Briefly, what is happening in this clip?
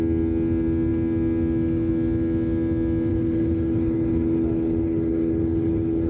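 Boeing 737-800's CFM56-7B jet engines at take-off thrust, heard from inside the cabin over the wing, as the aircraft leaves the runway and climbs out: a loud, steady drone with a strong humming tone over a low rumble.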